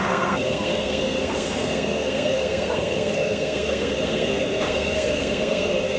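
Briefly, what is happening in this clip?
Steady roar of a restaurant gas wok burner running at full flame.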